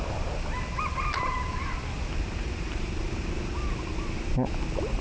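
A fishing rod with a spinning reel being cast: a sharp click about a second in, and a short low thump a little before the end, which is the loudest sound. Faint short bird calls come in between.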